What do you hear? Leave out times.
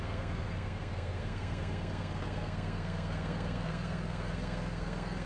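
Engine of an Argo Aurora 8x8 950 Huntmaster amphibious ATV on half tracks running steadily under way, its pitch wavering slightly.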